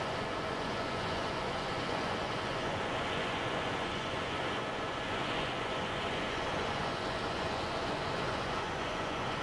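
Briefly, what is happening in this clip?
Helicopter cabin noise in flight: a steady, loud rush of rotor and turbine engine, with a few steady whining tones that hold their pitch.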